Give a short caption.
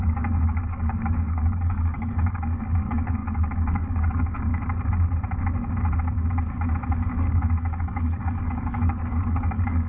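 Steady rumble of a mountain bike riding along an asphalt lane: wind rushing over the action camera's microphone, with the hum of the knobby tyres rolling on the tarmac.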